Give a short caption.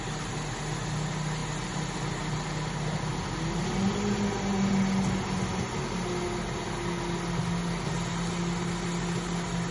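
Crane's engine running with a steady hum while it lowers a heavy wall panel.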